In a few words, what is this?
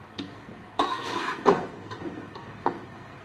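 wok and spatula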